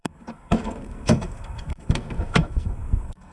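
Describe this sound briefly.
Clicks and knocks of a car door being handled and opened, over a low steady rumble, with two abrupt breaks in the sound.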